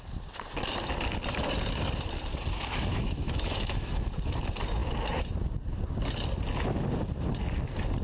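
Downhill mountain bike running fast down a hard-packed dirt trail. Wind buffets the chest-mounted camera's microphone over a steady rumble of tyres, with scattered clicks and knocks from the bike. It gets louder about half a second in as the bike picks up speed.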